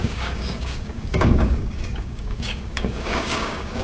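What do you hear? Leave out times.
A 1940 Chevrolet rear axle shaft being pushed inward toward the differential to free its C-clip: a few separate metal clunks and short scrapes.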